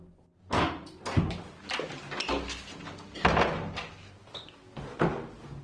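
A wooden door slammed shut about half a second in, followed by an irregular series of loud thumps and knocks.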